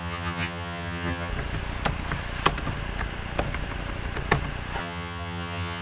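Computer keyboard and mouse clicks, a dozen or so irregular taps over a few seconds, over a steady low hum.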